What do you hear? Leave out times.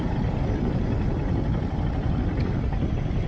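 Steady, deep running noise of a vehicle on the move: engine and road noise.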